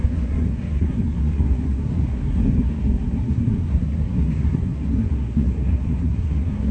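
Steady low rumble of a passenger train running, heard from inside the carriage.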